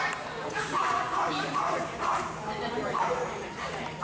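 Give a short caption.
Dog barking and yipping in repeated short bursts, over people talking and a steady low hum.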